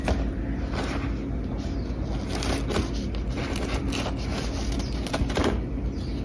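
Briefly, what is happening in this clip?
Knife tip slitting the sides of freshly baked choux pastry puffs, the crisp, dry shells crackling as the blade goes in, several separate times.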